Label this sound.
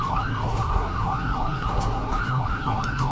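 siren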